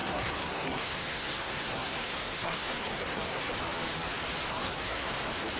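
Loud, steady hiss like static, even across high and low pitches.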